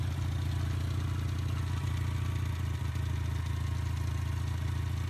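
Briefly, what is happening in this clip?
Honda TN-V kei truck's 360cc two-cylinder engine idling steadily.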